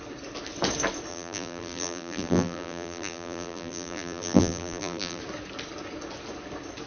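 Steady low room hum with a few knocks and thumps on top, the loudest about four and a half seconds in.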